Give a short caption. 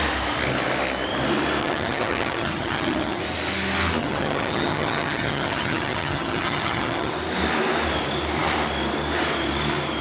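Electric Protos 500 RC helicopter spooling up from rest.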